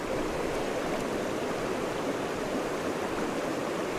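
Small, shallow mountain river running steadily: a constant rush of water with no breaks.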